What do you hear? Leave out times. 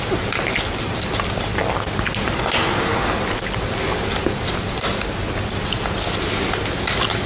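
Paper sticker sheet and folded paper leaflet being handled and unfolded: soft, irregular rustling and crinkling with scattered sharp crackles.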